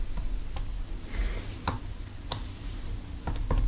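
A stylus tapping and clicking on the writing surface during handwriting: a scattered, irregular series of faint sharp clicks over a low steady hum.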